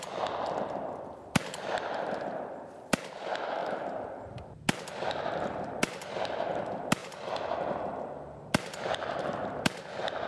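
Tomahawk Model 410 .410-bore shotgun fired eight times in quick succession, about one to one and a half seconds apart. Each sharp report is followed by about a second of echo.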